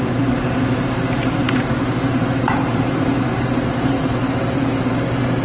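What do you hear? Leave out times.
A steady low mechanical hum.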